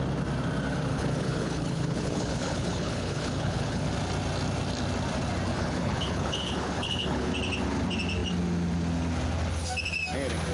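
Heavy trucks passing on a highway: a steady low diesel engine rumble with tyre noise. About six seconds in, a run of five short high beeps sounds.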